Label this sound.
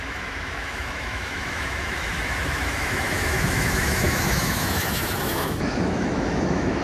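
steam train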